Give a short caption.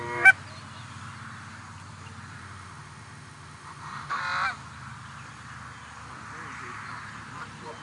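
Goose honking in four separate calls.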